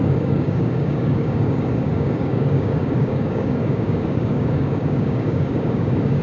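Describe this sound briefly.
Steady engine and air noise inside an airliner's passenger cabin: a constant rush, strongest in the low end, that does not change.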